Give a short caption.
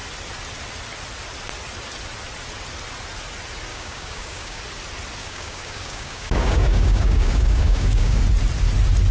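Rain falling steadily.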